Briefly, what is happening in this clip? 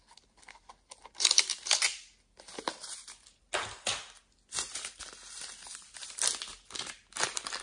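Small plastic containers of slime add-ins being handled and opened: several bursts of dry handling noise with short pauses between.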